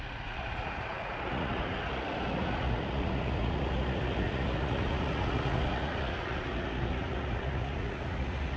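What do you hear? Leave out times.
Heavy diesel truck engines idling steadily.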